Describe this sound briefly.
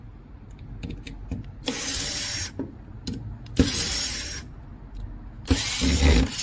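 Plastic RC car parts and metal hand tools being handled on a table: scattered clicks and knocks.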